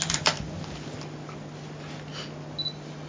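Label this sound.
camera shutter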